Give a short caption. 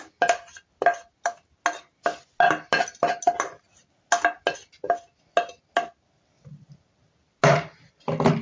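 A metal utensil clinking and scraping against metal cookware in quick runs of short ringing knocks, with pauses between the runs.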